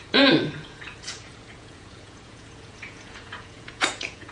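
A short hummed vocal sound about half a second in, then faint scattered mouth clicks from eating, with one sharper click near the end.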